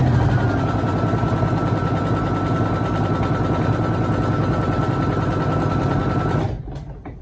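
Brother SE1900 sewing machine running at a steady speed, a fast even run of needle strokes over a motor whine, as it topstitches along a fabric edge. It stops about a second before the end.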